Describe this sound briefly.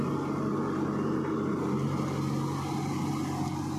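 Solis 5220 tractor's diesel engine running at a steady note under heavy load, driving a rotavator that churns through hard, wet soil.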